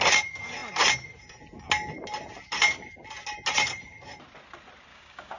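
Metal-on-metal clanks from a steel dock post being worked down by hand, about one strike a second, six strong ones and then weaker ones, with a short ring after each.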